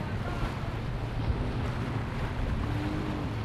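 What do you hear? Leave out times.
Sea-Doo personal watercraft engine running at speed.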